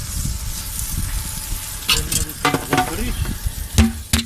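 Skewered meat sizzling over hot coals in a charcoal tandoor, under a low rumble. Two sharp, loud knocks about four seconds in.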